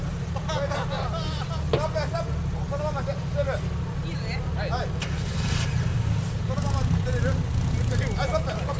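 An off-road 4WD engine running steadily, working harder from about five seconds in, with people's voices calling out over it.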